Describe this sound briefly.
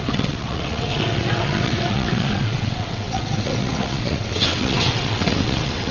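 Busy street-market ambience: a steady low rumble of motorcycle and tricycle engines, with background voices.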